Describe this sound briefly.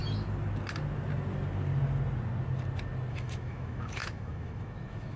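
Sharp plastic clicks from a spring-loaded robot-arm lollipop-holder toy as its arm swings out and folds back and its dome opens and shuts: three loud clicks and a few fainter ticks over a steady low hum.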